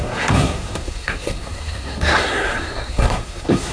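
A few light knocks and clunks from a heavy cast-iron turbocharger being handled on a desk mat, with a short rustle a little past the middle.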